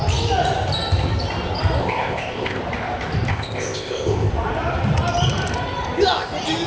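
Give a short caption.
Basketball being dribbled on a gym's hardwood floor during play, bounces echoing in the large hall, under indistinct voices and shouts from players and spectators.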